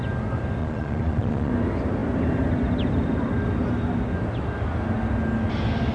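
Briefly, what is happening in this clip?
Diesel locomotives hauling a heavy freight train of rail wagons, approaching slowly with their engines running.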